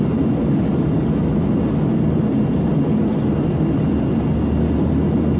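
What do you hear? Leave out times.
Steady cabin roar inside an Embraer ERJ-145XR regional jet descending toward landing: rushing airflow and the drone of its two rear-mounted Rolls-Royce AE 3007 turbofans, with a faint steady whine on top.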